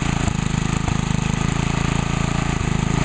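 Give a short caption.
The 3.75 horsepower Briggs & Stratton Sprint 2 single-cylinder engine of a DR trimmer mower running steadily, shortly after a cold start.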